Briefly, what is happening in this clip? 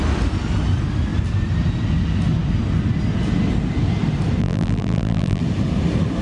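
Ryanair Boeing 737 jet engines at takeoff power on the takeoff roll.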